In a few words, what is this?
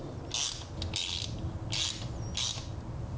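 ratchet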